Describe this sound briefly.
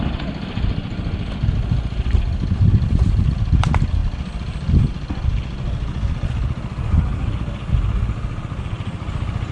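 A motorcycle engine running at low speed, over an uneven low rumble with irregular thumps.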